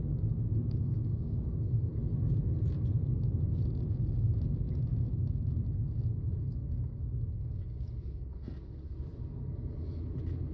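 A car driving on a paved road, heard from inside the cabin: a steady low rumble of engine and tyres.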